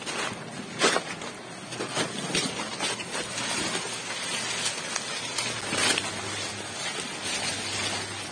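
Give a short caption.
Footsteps through dry leaf litter and undergrowth: irregular crunches and snaps of leaves and twigs, with vegetation rustling as it is brushed aside.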